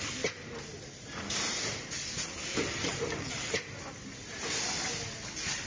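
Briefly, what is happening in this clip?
DB-520A plastic lid thermoforming machine running in its cycle.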